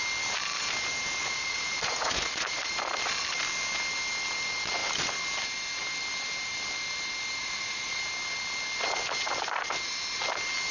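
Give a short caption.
Hurco CNC vertical mill standing by with a steady electrical hum and thin high whine, broken by several short whirring, clicking bursts as the spindle head is jogged up and down to set tool heights.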